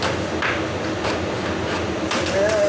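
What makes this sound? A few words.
plastic stud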